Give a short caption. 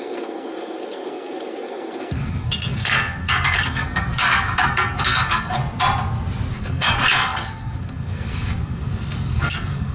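Metal clinking and scraping as exhaust clamp nuts and bolts are handled and started by hand on a muffler being fitted.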